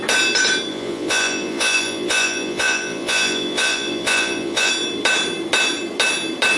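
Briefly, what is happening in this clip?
Hand hammer striking hot wootz steel on an anvil.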